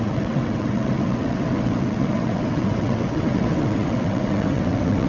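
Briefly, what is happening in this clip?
Scania R580 V8 truck engine running steadily at low revs under load as the tractor unit crawls along a gravel road pulling a low-loader carrying an excavator.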